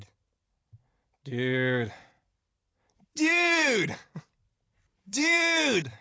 Speech > Solo speech
Surfer dude - Dude
Subject : Recording my friend going by OMAT in his van, for a Surfer like voice pack. Saying dude. "Dude" Date YMD : 2025 August 06 Location : At Vue de tout albi in a van, Albi 81000 Tarn Occitanie France. Shure SM57 with a A2WS windshield. Weather : Sunny and hot, a little windy. Processing : Trimmed, some gain adjustment, tried not to mess too much with it recording to recording. Done inn Audacity. Some fade in/out if a oneshot.
Tascam, FR-AV2, Voice-acting, Adult, Male, France, SM57, Mono, RAW, 2025, English-language, August, A2WS, dude, Single-mic-mono, Surfer, 20s, VA, mid-20s, Cardioid, In-vehicle